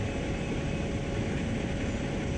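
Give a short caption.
Heavy diesel truck engine running steadily with a steady whine over the rumble.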